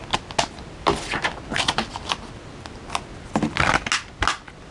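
Plastic Blu-ray case being handled and snapped shut: a series of sharp clicks and brief rattles of hard plastic, with a cluster of clicks late on and a loud click near the end.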